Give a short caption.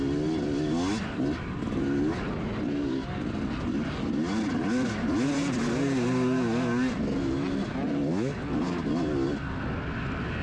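Yamaha YZ250 single-cylinder two-stroke motocross engine heard on board while riding, revs rising and falling over and over as the throttle is opened and chopped through the gears and corners.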